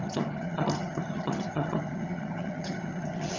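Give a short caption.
Close-up eating sounds: wet chewing and lip smacks as food is eaten by hand, in scattered clusters of short clicks, over a steady low hum.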